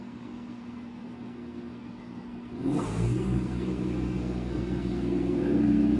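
Class 171 Turbostar diesel multiple unit ticking over at the platform. About three seconds in there is a brief hiss, and its underfloor diesel engines open up louder and deeper as the train starts to pull away.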